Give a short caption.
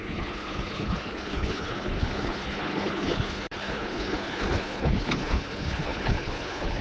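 Wind buffeting the microphone over choppy water, with a faint steady low drone of a boat engine underneath.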